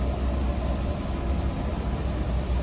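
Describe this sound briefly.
Solaris Urbino III city bus heard from inside the passenger cabin.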